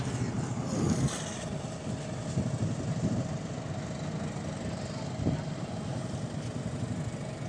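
A motor vehicle engine idling: a steady low rumble with a faint, even whine above it and a few light knocks.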